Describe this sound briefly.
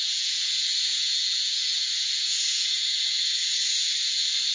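Rainforest sounds.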